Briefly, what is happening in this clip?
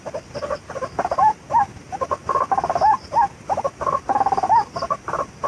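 White-breasted waterhen (ruak-ruak) calling, a chain of rapidly repeated croaking notes.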